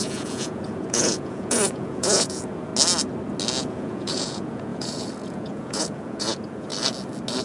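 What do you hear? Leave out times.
A young boy making mouth noises: a string of short, irregular puffs, hisses and spluttering lip buzzes, some with a bit of voice gliding up and down.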